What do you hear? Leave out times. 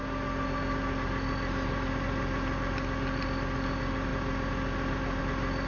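A truck engine idling steadily.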